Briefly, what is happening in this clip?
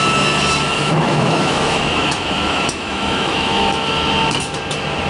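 HOMAG Optimat KL 77 edge banding machine running, its motors and dust extraction giving a steady hum.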